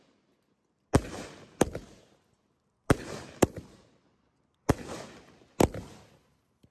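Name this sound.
firework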